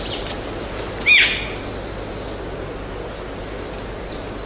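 Forest ambience of small birds chirping and twittering high-pitched over a steady background hiss, with one louder, sharply falling call about a second in.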